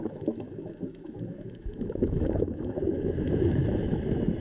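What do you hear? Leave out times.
Underwater, a scuba regulator's exhaust bubbles rush out in three long bursts, one for each breath the diver exhales. Between the bursts there are quieter scattered clicks.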